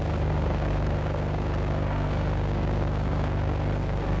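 Rotax 582 two-stroke, water-cooled engine of a Chinook Plus 2 ultralight running steadily in level flight, heard from the cockpit.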